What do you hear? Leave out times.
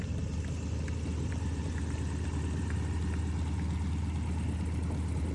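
A light aircraft's piston engine is started.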